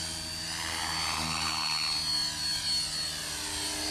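T-Rex radio-controlled helicopter in fast flight: a continuous high-pitched whine from its motor and rotor. It grows louder and its pitch bends up and down around the middle as the helicopter swoops past, then it settles back.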